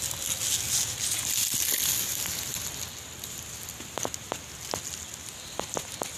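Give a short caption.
Dry grass and leaf litter rustling and crackling in two short bursts.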